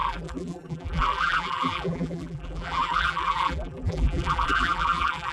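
Spinning fishing reel being cranked in three spells of winding, each about a second long, while a hooked fish is reeled in, over a low rumble.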